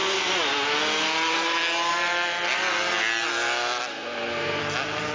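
Drag-racing motorcycle engine accelerating hard down the strip, its pitch climbing and then dropping back at each gear shift, about three times. A deeper engine rumble comes in near the end.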